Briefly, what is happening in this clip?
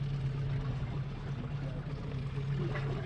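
Boat engine running steadily at an even pitch, with a constant noisy rush over it.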